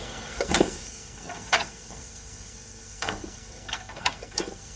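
About six sharp metallic clanks and clicks of steel parts knocking together, spaced irregularly over a few seconds.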